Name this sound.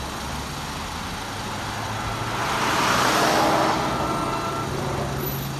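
car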